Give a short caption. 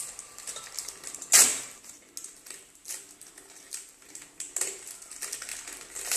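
Scissors snipping and glossy gift-wrapping paper crinkling and rustling as a wrapped gift is cut open, with irregular sharp clicks.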